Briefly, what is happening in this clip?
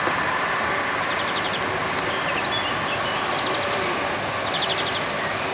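Distant jet engine noise from a Boeing 787-8 rolling out on the runway after landing: a steady rushing hum that slowly fades.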